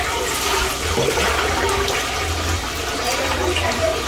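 Water splashing and trickling into a concrete wash basin as cooked elbow macaroni is rinsed in a plastic strainer, the water draining through the basket.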